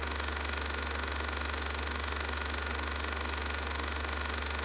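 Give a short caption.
Steady mechanical running of a 16mm cine film projector, an unchanging whir over a strong low hum, as the silent film is played.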